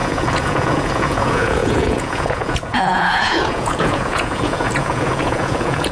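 Close-miked chewing and wet mouth sounds of someone eating a mouthful of rice wrapped in perilla-leaf kimchi, full of small clicks, with one louder, brief sound about two and a half seconds in.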